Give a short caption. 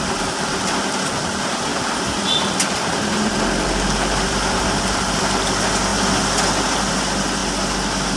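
A car driving in rain, heard from inside the cabin: the engine's low steady hum under a constant hiss of tyres on the wet road and falling rain.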